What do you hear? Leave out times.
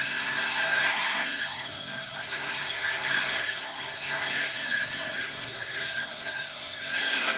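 Eleksmill desktop CNC mill cutting a square pocket in particle board: the spindle runs with a steady whine, with repeated bursts of cutting noise and tones that rise and fall as the machine moves.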